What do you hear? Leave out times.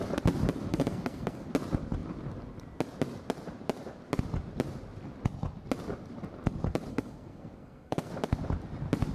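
Fireworks display going off continuously: a dense run of sharp cracks and bangs from ground-fired fountains and bursting aerial shells.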